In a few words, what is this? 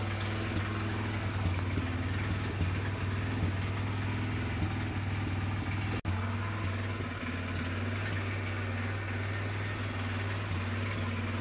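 ATV engine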